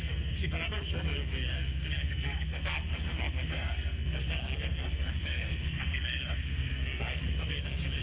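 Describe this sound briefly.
Engine and propeller of an Alisport Yuma ultralight in flight, heard from inside the open-framed cockpit as a loud, steady drone with no change in pitch.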